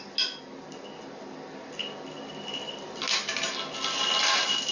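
Anodized aluminium cleaning-kit chain clinking and rattling as it is handled: a few sharp metal clicks at the start, light ringing clinks about two seconds in, and a longer, louder jangle in the second half.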